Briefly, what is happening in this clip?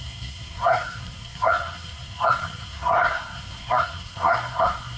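Canada geese honking.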